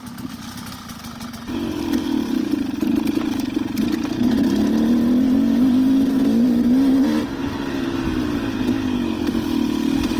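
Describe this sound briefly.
Enduro dirt-bike engine running with the throttle rising and falling.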